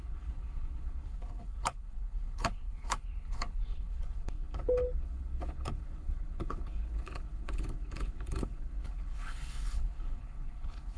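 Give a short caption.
Sharp clicks of the BYD Seagull's centre-console toggle switches being pressed one after another, over a steady low hum.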